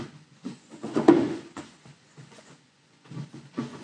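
Mounted print boards being slid off and onto a display stand: a few short scrapes and knocks of board against the stand, the loudest about a second in.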